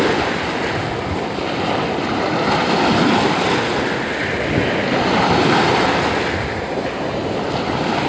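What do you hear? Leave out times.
Small Black Sea waves breaking and washing up on the shore.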